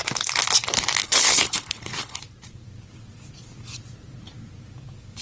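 Trading-card booster pack wrapper being torn open by hand: a dense crinkling rip lasting about three seconds, loudest just before it stops. A few faint clicks of the cards being leafed through follow.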